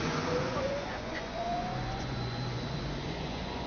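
Articulated city bus moving off, its drive whine rising steadily in pitch as it gathers speed over a low, steady engine hum.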